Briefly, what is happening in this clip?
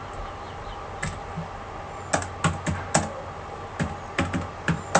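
Computer keyboard being typed on, about a dozen single keystrokes at a slow, uneven pace as a short sentence is entered letter by letter.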